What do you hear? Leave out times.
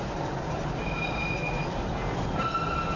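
A Victorian electric mountain-railway tramcar running.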